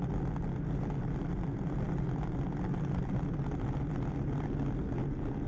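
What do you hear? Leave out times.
Wind rushing over the microphone of a camera mounted on a road bicycle moving at about 35 km/h, a loud, steady low rumble.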